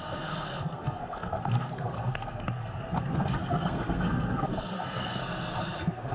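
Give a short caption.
Scuba breathing heard underwater.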